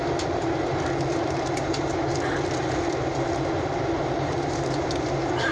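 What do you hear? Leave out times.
Steady cabin drone inside a Boeing 737-800 in flight, the jet engines and the rush of air over the fuselage blending into one constant hum, as the airliner descends toward landing.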